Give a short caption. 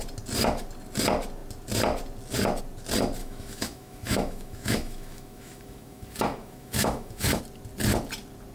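Global chef's knife dicing half an onion on a cutting board.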